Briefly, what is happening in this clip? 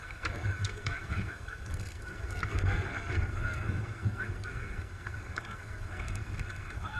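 Wind rumbling on a head-mounted camera's microphone, with faint distant voices and a few isolated clicks.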